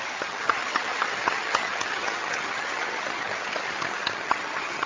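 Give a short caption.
Audience applauding.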